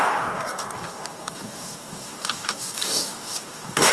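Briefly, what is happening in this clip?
Four gunshots.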